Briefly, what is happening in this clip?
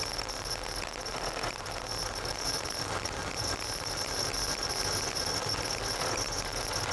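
Car driving on a snow-covered road, heard from inside: a steady crackling hiss from the tyres on the snow over a low hum.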